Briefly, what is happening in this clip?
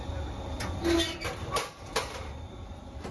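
Steady low hum of bakery machinery, with scattered clinks, knocks and scrapes of metal baking trays being slid in and out of a deck oven.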